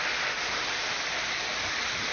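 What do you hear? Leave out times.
Coconut milk sizzling and hissing in a hot stainless steel skillet of seared chicken breasts and diced mango, the liquid boiling up in steam where it meets the hot pan. The hiss is steady throughout.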